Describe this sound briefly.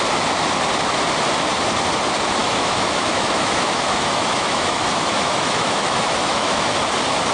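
River water rushing steadily over a waterfall and rocky rapids, a loud, even sound of churning whitewater.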